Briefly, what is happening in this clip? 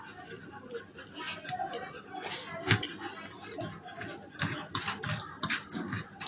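Eating by hand: wet chewing and lip smacks, with fingers mixing and squeezing rice and fish chorchori on a steel plate, heard as many sharp, irregular clicks and squelches.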